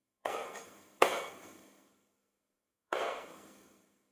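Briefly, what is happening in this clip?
Cleaver chopping the claw tips off raw chicken feet on a bamboo cutting board: about six sharp chops at uneven intervals, each a knock of the blade into the board with a short ringing tail.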